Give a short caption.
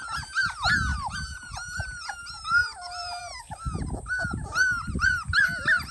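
Four-week-old Labrador retriever puppies whimpering and crying.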